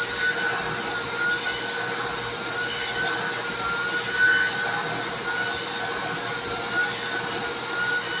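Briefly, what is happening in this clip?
Bissell CleanView Compact Turbo upright vacuum cleaner running with a high whistling whine while its hose-end turbo brush is worked over carpet, the pitch wavering slightly under the changing load.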